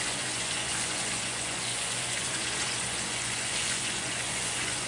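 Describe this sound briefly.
Steady, even background hiss with a water-like sound and a faint low hum underneath. There are no calls from the perched belted kingfisher.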